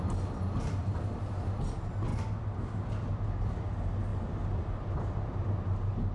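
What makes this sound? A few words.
tram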